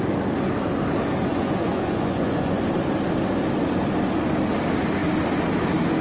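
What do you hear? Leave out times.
Tractor-driven thresher threshing mustard, with the diesel tractor engine and the thresher drum and sieves running steadily under load.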